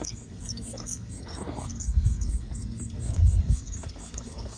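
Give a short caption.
Outdoor ambience on a kayak on open water: scattered low knocks and rumbles from the boat and the water, under a constant faint high crackle of tiny ticks.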